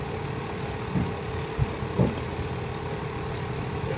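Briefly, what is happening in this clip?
A steady low engine hum, as of a motor idling, with a constant tone.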